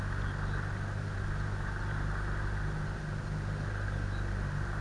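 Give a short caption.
Boat's outboard motor running steadily at low speed, a constant low drone heard from aboard the boat.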